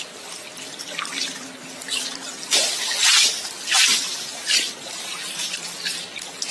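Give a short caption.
Water dripping and lightly splashing around a paddleboard on calm lake water.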